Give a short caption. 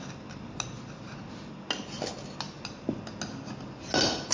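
Electric hand mixer with twin wire beaters whirring in a steel bowl of egg, sugar, oil and vanilla batter.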